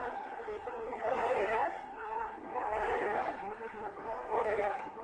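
A large crowd chanting a protest slogan against the police in unison, one shouted phrase about every one and a half seconds.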